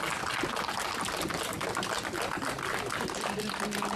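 Audience applause, children among them: many hands clapping in a dense, irregular patter.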